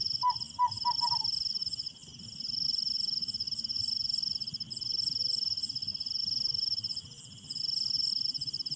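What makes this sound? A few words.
cricket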